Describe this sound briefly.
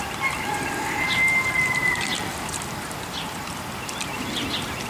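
Birds chirping throughout, with a few drawn-out, level animal calls.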